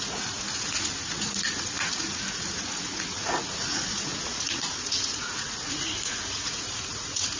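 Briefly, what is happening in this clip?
Pork ribs sizzling on a hot electric grill plate as teriyaki sauce is brushed onto them: a steady hiss with frequent small crackles and pops.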